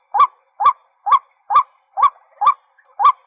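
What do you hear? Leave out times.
White-breasted waterhen calling.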